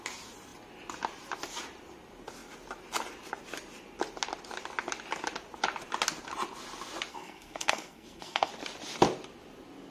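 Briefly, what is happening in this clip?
Cardboard box and plastic wrapping being handled: flaps opened and a plastic bag crinkling, with many scattered clicks and knocks.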